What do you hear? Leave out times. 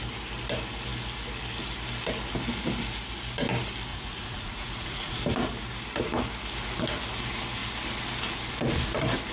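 Diced chicken and vegetable filling sizzling steadily in a pan while a utensil stirs it, with sharp knocks and clicks of the utensil against the pan at irregular intervals.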